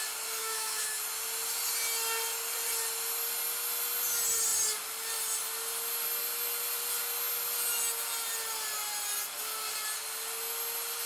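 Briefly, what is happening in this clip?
Electric die grinder with a Saburrtooth taper bit whining at speed and rasping away wood.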